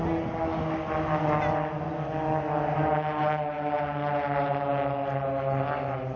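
Propeller engines of several Extra EA-300 aerobatic aircraft (six-cylinder Lycoming piston engines) flying past in formation: a loud, steady drone with a clear pitch that sags slightly about six seconds in as they pass.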